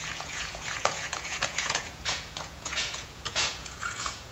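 Metal spoon stirring and scraping a soft mix of cream, egg and sugar in a glass bowl: faint, irregular scrapes and light taps against the glass.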